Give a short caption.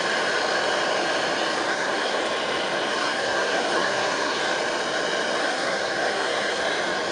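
MSR Dragonfly white-gas stove burning steadily at full output under a pot of water, a loud, even roar from its pressurised burner.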